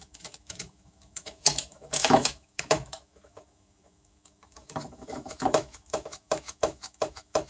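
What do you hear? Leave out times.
Irregular small clicks, taps and rattles of a screwdriver and small plastic and metal parts being handled while a steering hub is fitted to an RC buggy, coming in scattered clusters with quiet gaps.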